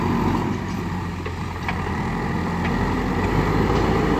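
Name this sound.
backhoe loader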